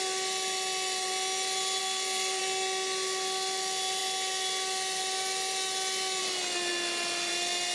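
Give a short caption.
KEYNICE KN-108W 80 W 12 V handheld wet-and-dry car vacuum running steadily with its nozzle on a soaked sponge, sucking up water: a motor whine over a rush of air.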